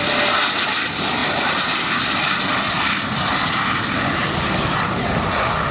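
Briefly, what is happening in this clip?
Sea Harrier's Rolls-Royce Pegasus turbofan at high power, a loud, steady jet noise as the aircraft lifts off and climbs away.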